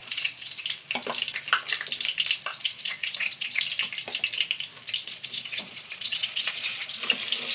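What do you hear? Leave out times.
Oil sizzling and crackling around stuffed colocasia (arbi) leaf rolls shallow-frying over high heat, with frequent small pops.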